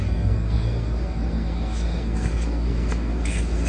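Steady low background hum with faint rustling and a few light clicks.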